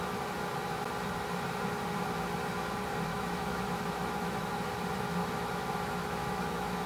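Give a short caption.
A steady machine-like whirring hum with several fixed tones, unchanging throughout.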